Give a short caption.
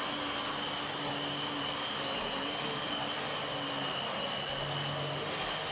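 Dyson DC15 ball upright vacuum cleaner running steadily: a high motor whine over rushing airflow, with a low hum that shifts slightly as it is moved about.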